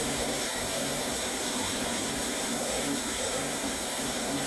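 Steady electrical mains hum with a constant hiss underneath, unchanging throughout.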